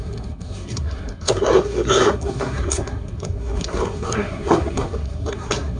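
Plastic parts of an Acid Rain Marine Waterstrider toy being handled and fitted together: scattered light clicks and rubbing, with a louder scraping stretch about a second in and more clicks later.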